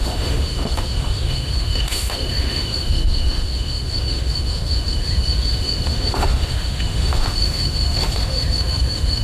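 Crickets chirping steadily in a rapid pulsing trill, about four pulses a second, over a low rumble with a few scattered clicks and rustles.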